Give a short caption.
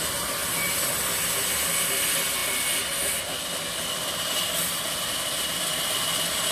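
Sawmill band saw running steadily as it cuts through rain tree wood, with a constant high whine over the machine noise.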